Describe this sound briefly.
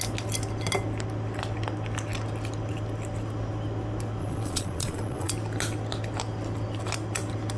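Cat crunching dry kibble from a metal bowl: irregular sharp crunches, often in quick clusters, over a steady low hum.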